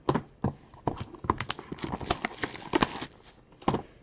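Irregular taps, knocks and rustles of cardboard trading-card boxes being handled and set down on a table.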